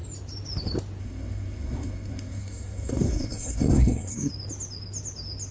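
Small songbirds calling faintly: thin, high chirps that slide downward, a short run near the start and a quicker string of them from about three seconds in. A soft low thump about three and a half seconds in.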